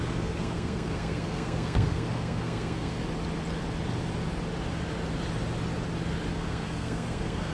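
Steady low hum of an idling vehicle engine, with one sharp knock about one and a half seconds in.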